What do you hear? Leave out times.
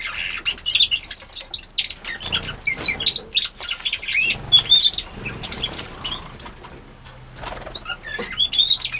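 A mixed aviary of small finches and canaries chirping and calling continually, many short high calls overlapping, with wings fluttering as birds fly between perches and nest boxes.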